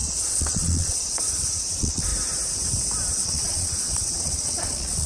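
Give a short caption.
Cicadas shrilling steadily in the trees.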